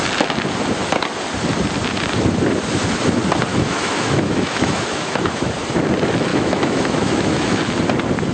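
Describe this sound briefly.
Wind buffeting the microphone in a steady rush, with a few faint firework bangs now and then.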